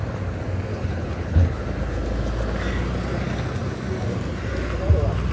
Behind the Waitrose carpark, just off London Road, Headington, Oxford, UK - Near London Road, listeing
I am exploring the sounds of my commute. After I park at Barton, I walk down the very busy and noisy London road. This moment when I turn off that main road and start heading for the quiet backstreets is the first part of the journey where you can find details; you can hear individual footsteps, the sounds of birds, the sounds of someone working at the back of the supermarket. Yes, you can also hear the deep bass rumble of London Road, but it's interesting to find so much detail and variety even so close to that very noisy road. The wind was extremely strong on this day, sorry for the bass of the recordings, those Naiant X-X omnis don't do so well on a really breezy day...